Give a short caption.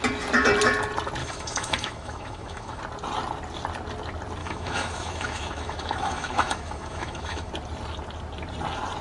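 Wooden spatula stirring thick tomato sauce and pasta in a cast-iron pan: soft wet squishing, with a few sharp knocks of the spatula against the pan.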